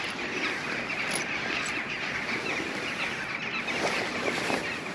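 A steady, dense chorus of many birds chattering and calling over one another.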